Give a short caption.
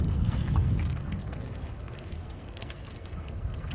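Wind buffeting the microphone over a choppy lake, with water slapping and splashing against a canoe hull.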